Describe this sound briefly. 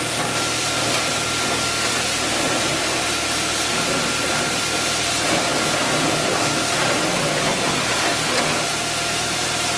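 Skid steer loader running with a closed sweeper attachment, its engine and hydraulics driving the brush over concrete: a steady loud hiss with a steady whine on top.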